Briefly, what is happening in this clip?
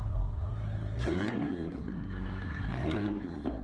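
A 2020 BMW M4 F83's 3.0-litre twin-turbo inline-six, standing still and heard at its quad exhaust tips.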